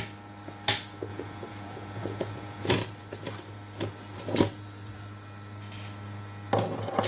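Small metal tools being handled on a repair bench: scattered sharp clicks and taps, with a denser clatter near the end, over a steady low hum.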